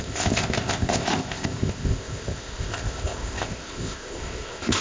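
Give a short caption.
A cardboard bike-frame box being opened by hand: cardboard flaps and plastic wrapping rustling and scraping, with irregular clicks and knocks.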